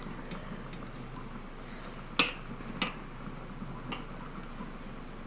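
Wet, sticky clicks of hands rubbing masala paste onto raw fish over a steel plate: one sharp click a little under two and a half seconds in, a softer one about half a second later.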